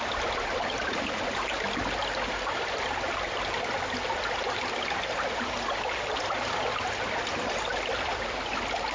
Sound of water, Small streams, Streams and Drop
Zoom H2n MS+XY
Nantou County, Taiwan